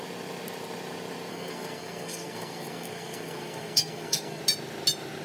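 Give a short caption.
Hammer strikes on a Hino 1J truck engine block during assembly.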